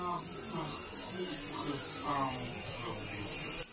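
Spinning reel's drag buzzing steadily as a hooked rainbow trout runs and takes line, cutting off abruptly near the end. A soft voice runs under it.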